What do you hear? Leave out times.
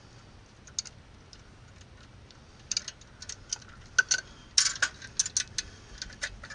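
Hand tools clicking and clinking against the metal of an electrical disconnect box as its wiring is worked with pliers.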